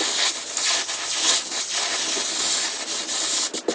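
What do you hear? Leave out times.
Hot steam iron pressed and rubbed over a water-soaked rag on a leather shoe's toe to steam out the creases.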